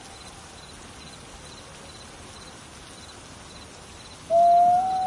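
Gray wolf howling: a long, clear howl starts about four and a half seconds in, rising slightly at first and then holding its pitch. Before it, faint high chirps repeat about twice a second.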